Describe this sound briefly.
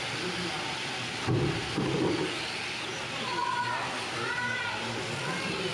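Several electric Tamiya M-03 mini RC cars racing on carpet, their motors and gears whining in repeated rising and falling glides as they accelerate and brake through the turns, over a steady high hiss.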